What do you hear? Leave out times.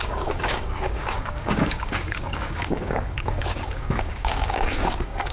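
Close-miked chewing and crunching of food: irregular crisp bites and mouth noises as raw vegetables and grilled pork are eaten.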